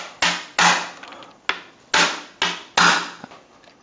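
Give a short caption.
Hammer blows on a hand impact driver fitted with a Phillips bit: about ten sharp metallic strikes in uneven groups, each with a short ring. They break loose Phillips screws on the outboard's powerhead without stripping the heads.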